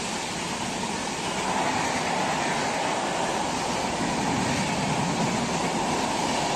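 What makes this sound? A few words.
train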